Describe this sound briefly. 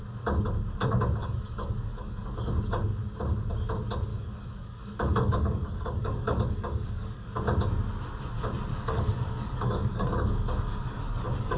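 Heavy rain: irregular, close taps of drops striking a hard surface over a constant low rumble.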